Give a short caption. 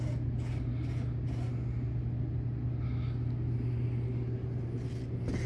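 Small two-wheeled hobby robot's electric drive motors running with a steady low hum as it drives across a tabletop, with rubbing and scraping from its wheels and arms on the table.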